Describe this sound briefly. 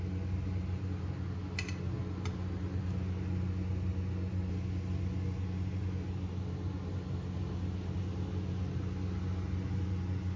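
A steady low hum runs unchanged throughout, with a few brief clinks of kitchen utensils.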